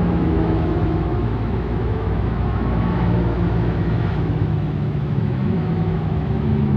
Jacksons Ln, Scarborough, UK - barry sheene classic 2009 ... practice ...
barry sheene classic 2009 ... practice ... one point stereo mic to minidisk ...